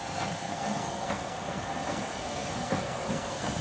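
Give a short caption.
Steam locomotive No. 53809, a Somerset & Dorset 7F 2-8-0, running slowly into a station.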